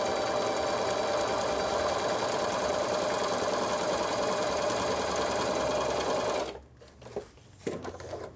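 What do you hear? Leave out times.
Singer 3827 electric sewing machine running steadily at speed, stitching a buttonhole; this is the buttonhole function the machine was repaired for, now working.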